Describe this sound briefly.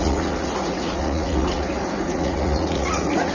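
Puppies play-fighting, giving a few faint short squeaks over a steady low hum.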